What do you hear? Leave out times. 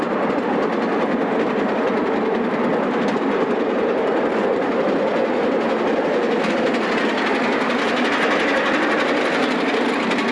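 Miniature railway train running along a raised model-engineering track, heard from aboard: the steady running noise of its wheels on the rails.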